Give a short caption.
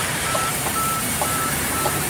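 Large sawmill band saw running, a steady machine hum with noise.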